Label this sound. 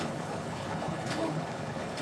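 room tone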